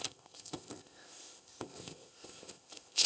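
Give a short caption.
Irregular clicks, taps and rattles of hands working the air filter and its housing off a Cummins Onan QG 4000 RV generator, with a few sharper knocks now and then.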